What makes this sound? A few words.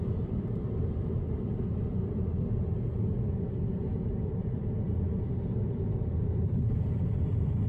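car road noise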